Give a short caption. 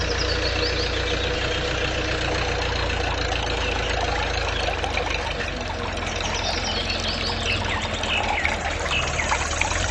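A small engine running steadily under a dense rush of gushing water.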